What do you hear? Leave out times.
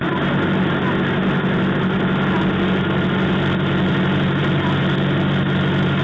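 Cessna 172R's four-cylinder Lycoming IO-360 engine and propeller heard from inside the cockpit: a loud, steady drone that holds one pitch, with no change in power.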